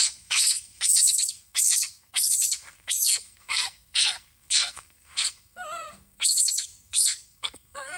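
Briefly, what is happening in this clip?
Baby monkey crying.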